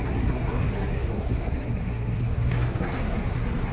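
River water lapping and gurgling around a moving canoe, with a few faint splashes, over a steady low rumble of wind on the microphone.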